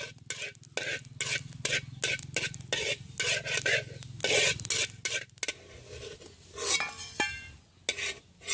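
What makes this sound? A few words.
spoon in wok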